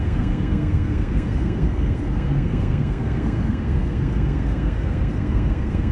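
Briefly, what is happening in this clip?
Multi-unit rotogravure printing press running, its web of plastic film feeding over the rollers: a loud, steady machine noise with a few faint steady whines running through it.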